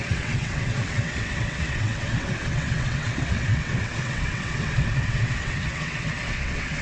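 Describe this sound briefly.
Mobile crushing and screening plant running, with crushed gravel pouring off a stacker conveyor onto a stockpile. It makes a steady, unbroken din: a low rumble under a loud hiss.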